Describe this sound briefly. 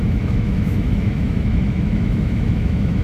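Airbus A320 cabin noise on final approach, heard at a window seat beside the engine: a loud, steady low roar of engine and airflow with a faint steady whine over it.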